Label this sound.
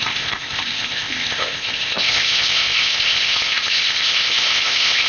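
deep frying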